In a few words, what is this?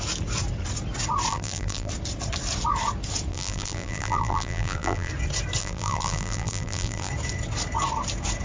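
paintbrush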